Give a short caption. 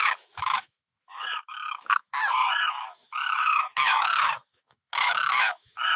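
A flock of demoiselle cranes calling.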